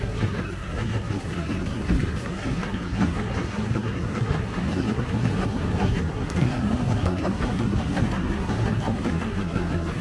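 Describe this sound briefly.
Pedal boat moving across a lake: a steady low rumble of wind buffeting the microphone over the churn of water at the boat.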